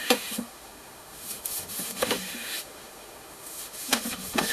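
Large chef's knife slicing through the charred crust of a grilled ribeye steak on a wooden cutting board: soft scraping strokes with a few short knocks as the blade comes down on the board.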